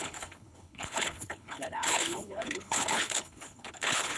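Metal chain sinkers along the edge of a cast net clinking and jangling as the net is gathered and held for a throw, in a run of quick, irregular metallic clinks.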